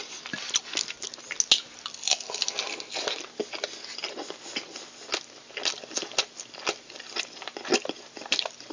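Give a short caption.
Close-miked chewing and biting of saucy chicken wings, with many sharp, irregular wet mouth clicks and smacks.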